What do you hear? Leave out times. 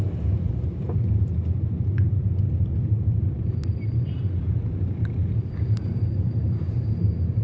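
Steady low rumble of a car driving, its engine and tyres heard from inside the cabin.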